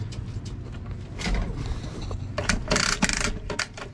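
Rustling and scraping as someone moves about and handles things in a truck cab, with a louder scraping burst about three seconds in, over a steady low hum and quick faint ticking.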